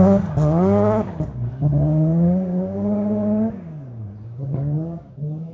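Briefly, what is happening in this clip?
Rally car engine accelerating hard away on a gravel road.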